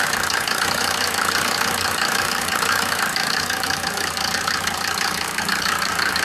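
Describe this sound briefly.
Mercedes-Benz 300D diesel engine idling steadily with a fine, rapid ticking.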